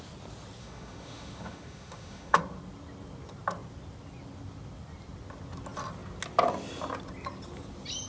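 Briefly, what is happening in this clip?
Small clicks and taps from multimeter test leads and fingers handling a small automotive relay on a wooden table.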